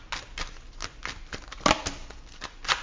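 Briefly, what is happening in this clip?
Tarot cards being shuffled by hand.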